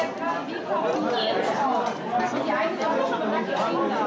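Several people talking over one another: a steady, lively chatter of voices with no single speaker standing out.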